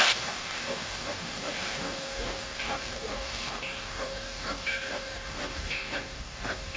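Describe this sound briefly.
Steam locomotive #4960, a 2-8-2 Mikado.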